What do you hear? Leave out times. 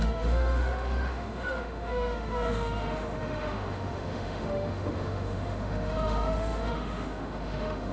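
IMT 5136 turbo tractor's turbocharged diesel engine running as the tractor drives along a dirt track: a steady low rumble with a higher note that wavers up and down in pitch.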